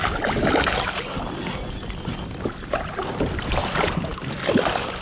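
A hooked bass splashing at the surface beside a fishing kayak as it is reeled in, with irregular knocks and rattles from the rod, reel and hull.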